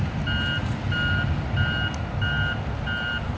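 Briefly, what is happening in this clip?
Construction-vehicle reversing alarms beeping.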